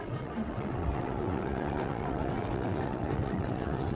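Twisted Colossus roller coaster train rolling out of the station, a steady rumble of its wheels on the track that grows a little louder about a second in.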